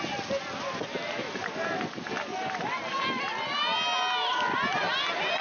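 Several players and spectators shouting and calling out at once on an open sports field. The yelling gets louder and higher a little past the middle. There is a single sharp knock about half a second in.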